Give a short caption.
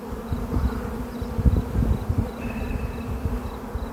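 Honey bees buzzing over an opened nucleus hive, a steady hum.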